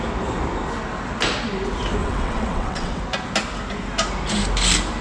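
Scattered sharp metallic clinks and taps from tools working on the underside of a car, as a starter motor is being fitted. There are about seven of them over a low, steady hum.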